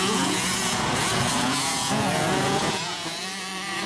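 Several motocross dirt bikes racing, their engines revving up and down with overlapping rising and falling pitches. The engines ease off briefly near the end.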